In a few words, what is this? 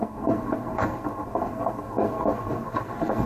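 shaving brush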